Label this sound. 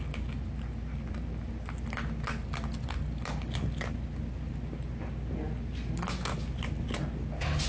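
fox eating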